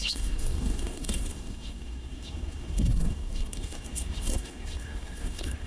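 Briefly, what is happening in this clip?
Birds feeding on scattered corn kernels at a ground feeding spot: many small, sharp high ticks and faint chirps throughout.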